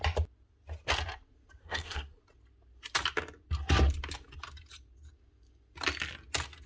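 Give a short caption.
A small electric power tool's motor spins in a few short bursts, between many clicks and knocks of tools and parts being handled on the bench.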